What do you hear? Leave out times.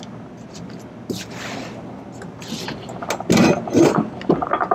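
Handling and movement noises.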